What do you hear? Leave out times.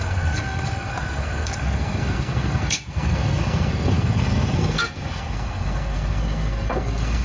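Steady rumble of road traffic, with occasional sharp metal clinks and scrapes from a flat spatula working on a dosa griddle.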